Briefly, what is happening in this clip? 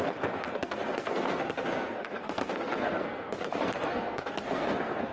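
Fireworks display: aerial shells bursting in a rapid, continuous string of bangs, each with a trailing echo. The barrage thins out and fades for a moment.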